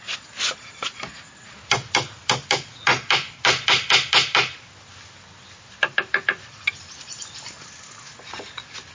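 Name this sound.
tool strikes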